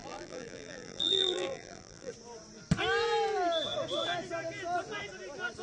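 A short blast on a referee's whistle about a second in and another near four seconds. Between them, a single sharp smack of a volleyball being struck, followed at once by players and spectators shouting.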